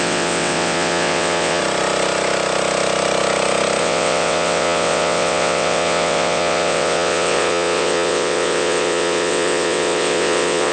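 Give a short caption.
Petrol-engine-driven high-pressure diving-air compressor running steadily, with the engine at full throttle.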